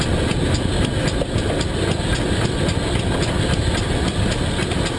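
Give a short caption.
GWR pannier tank steam locomotive running along the line, picked up by a camera fixed to its front: a steady running noise.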